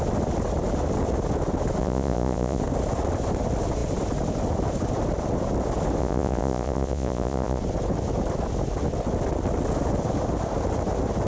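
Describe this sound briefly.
Steady road and wind noise from a car driving along, an even low rumble with no changes.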